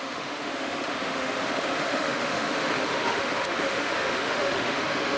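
Flatbed truck engines running as the loaded trucks drive off, with a steady hiss over them that grows gradually louder.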